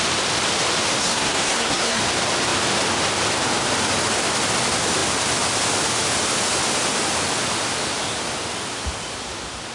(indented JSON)
{
  "title": "Sasino, forest road - trees quivering in the wind",
  "date": "2013-06-29 10:58:00",
  "description": "a bunch of tall trees, mainly birch, swayed severely in the wind producing beautiful, intricate noise. a few birds were able to break through with their chirps but other than that the hiss was overwhelming the sound scape. no processing was done to the recording except 80Hz LPF turned on in the recorder in order to prevent wind blasts.",
  "latitude": "54.77",
  "longitude": "17.74",
  "altitude": "12",
  "timezone": "Europe/Warsaw"
}